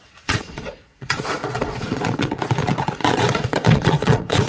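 Cardboard camera box and its paper inserts being handled: rustling, scraping and light clicks and knocks as a hand works inside the box. The sound starts after about a second of near silence and grows louder towards the end.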